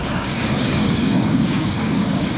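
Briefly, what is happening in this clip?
Oxy-fuel cutting torch with its flame on a clamped steel drain-cleaning cable, cutting through it with a loud steady hiss that swells brighter several times.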